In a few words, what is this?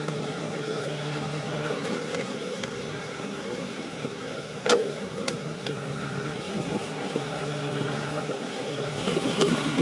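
diesel engine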